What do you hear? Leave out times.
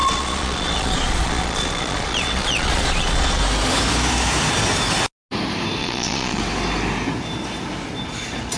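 Diesel engine of a MAN TGM 26.340 recycling truck running at low speed as it creeps along.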